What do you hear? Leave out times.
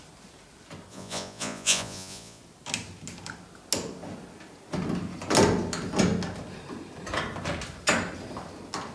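Screwdriver working the centre screw of an electric dryer's power-cord terminal block to fasten the neutral wire, with irregular small clicks, scrapes and rattles of metal and wire being handled.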